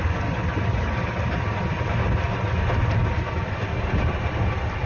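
Steady low rumble of the vehicle's engine and road noise, heard from the vehicle while driving along a residential street.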